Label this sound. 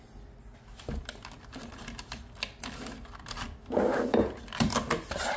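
tools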